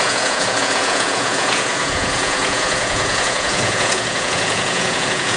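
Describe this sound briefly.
Treadle-driven sewing machines running, a steady, fast mechanical rattle of the needle and works stitching cloth.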